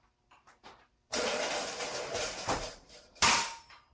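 Heavy yellow steel motorcycle lift being dragged and rattled across the garage floor for about two seconds, then set down with one loud metallic clang that rings briefly.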